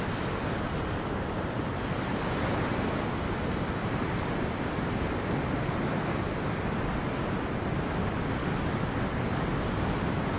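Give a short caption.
Pacific Ocean surf breaking and washing up a sandy beach.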